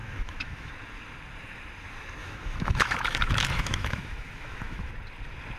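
Muddy whitewater rapids rushing around an inflatable raft, with wind buffeting the microphone. About two and a half seconds in, a wave breaks over the bow and across the camera in a louder splash that lasts about a second.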